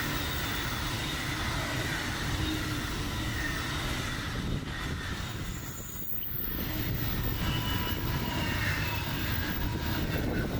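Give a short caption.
Wagons of a car-shuttle train rolling past at close range: a steady rumble of wheels on the rails, with thin wavering squeal tones from the wheels.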